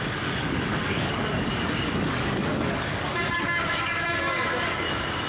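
A steady low rumble, with a horn sounding for about a second and a half a little past the middle.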